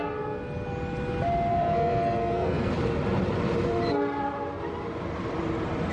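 Diesel locomotive of a passenger train sounding its horn in several blasts, the notes stepping in pitch, as the train runs past with a steady rumble of engine and wheels on the rails.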